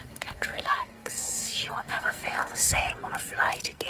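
ASMR-style whispering close to the microphone, breathy and hissy, broken by a few short sharp clicks.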